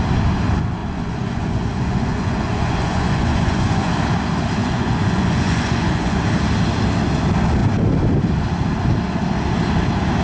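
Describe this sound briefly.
New Holland combine harvester working under load while cutting rapeseed.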